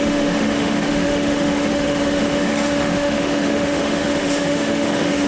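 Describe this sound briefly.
Variable-frequency drives in an electrical cabinet running: a steady electrical hum with one strong low tone and a fainter higher one over an even hiss.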